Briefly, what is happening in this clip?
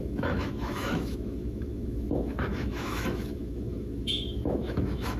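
Kitchen knife slicing through a log of raw yeast dough on a cutting board: faint scraping and about ten scattered soft knocks of the blade on the board.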